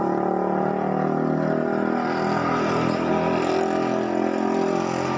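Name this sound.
vehicle engine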